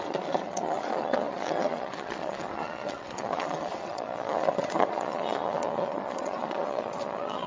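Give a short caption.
Small hard wheels rolling on a concrete path, a steady rumbling hiss.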